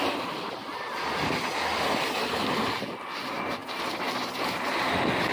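Road traffic on a busy street, with wind buffeting the microphone: a steady, rushing noise that dips about three seconds in.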